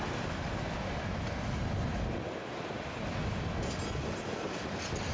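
A CN freight train's cars rolling past, steel wheels on the rails making a steady rumble.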